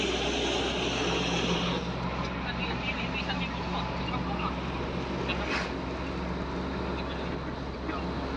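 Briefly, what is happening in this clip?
Isuzu NPR Turbo diesel truck driving along a road, heard from inside the cab: a steady engine hum with road noise.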